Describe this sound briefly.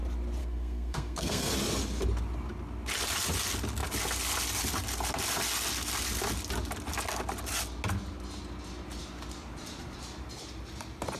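Things being handled in an open refrigerator.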